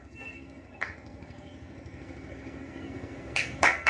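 A low, steady rumble that slowly grows louder, then hand clapping starts near the end, a few sharp claps in quick succession.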